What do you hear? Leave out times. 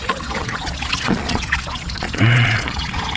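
Pond water trickling and splashing while the pond filter is cleaned out by hand, with scattered clicks and knocks.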